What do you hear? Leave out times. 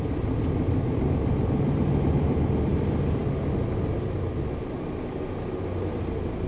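Mercedes-Benz O 530 Citaro city bus engine running at a low, steady pace.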